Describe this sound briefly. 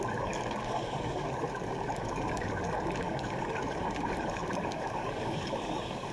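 Underwater sound through a GoPro's dive housing: a steady watery rush.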